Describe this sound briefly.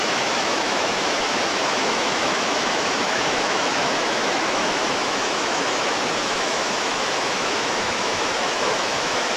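Waterfalls, with a steady, even rush of falling water.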